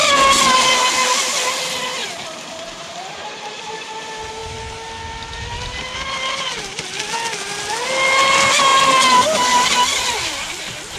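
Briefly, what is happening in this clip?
Custom Pro Boat Sonicwake 36 RC speedboat running at speed, its Leopard 4074 brushless motor and surface-piercing prop making a high whine that rises and falls in pitch.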